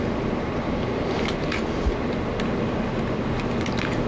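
A few light, sharp clicks of thin copper wire strands being worked with pliers and cutters as the root strands are tapered, over a steady hiss.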